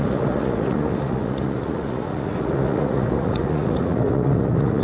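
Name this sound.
ambient rumble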